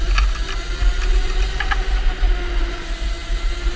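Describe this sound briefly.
Electric indoor go-kart's motor whining as the kart pulls away.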